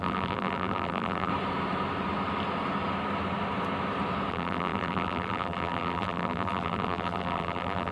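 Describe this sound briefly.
A steady mechanical hum that does not change, with a constant low tone and a higher whine over an even rushing noise.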